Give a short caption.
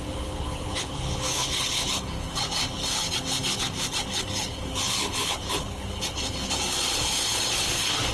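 Wood lathe running with a steady motor hum while a small chisel cuts into the spinning wooden mallet blank in short, repeated rasping passes.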